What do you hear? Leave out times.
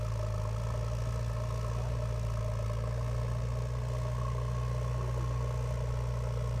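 Diesel engine of a JCB backhoe loader running steadily under load as the machine levels soil with its front bucket.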